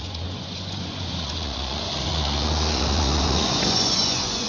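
City bus pulling away from the stop and driving past close by. Its engine drone and road noise build to their loudest about three to four seconds in, and the low engine hum drops away shortly after.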